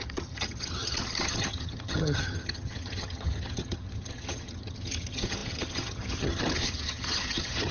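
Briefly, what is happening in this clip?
Plastic and paper packaging crinkling and rustling, with scattered small clicks and knocks, as VHS tapes and their cases are handled and unwrapped.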